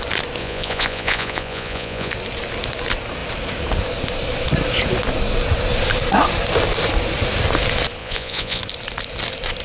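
Campfire embers crackling, mixed with the clicks and crunches of metal tongs pulling the shell off a fire-grilled shrimp.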